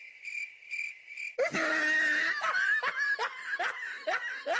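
A few high, evenly repeated chirps, then from about a second and a half in a burst of snickering laughter in quick, repeated bursts.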